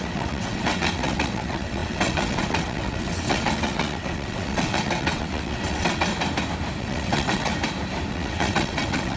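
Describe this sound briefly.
Coal freight train's wagons rolling past at speed, wheels clattering over the rail joints in a repeated rhythm with intermittent high wheel squeal.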